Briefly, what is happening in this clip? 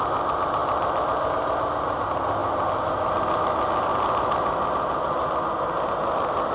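BB 75000 diesel-electric freight locomotive's engine running under load as it pulls away with a train of tank wagons.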